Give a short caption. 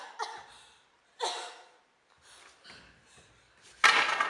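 Stage fight on a wooden theatre stage: a string of sudden thuds and short shouts or cries, each with an echoing tail.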